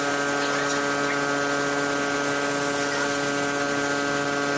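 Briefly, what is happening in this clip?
Compressed-air spray gun hissing as it sprays finish, the hiss cutting out briefly a few times as the trigger is released.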